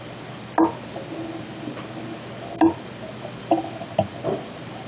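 Two sharp clicks about two seconds apart, then a few fainter ticks, over quiet room tone.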